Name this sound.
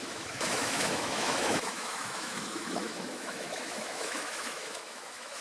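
sea waves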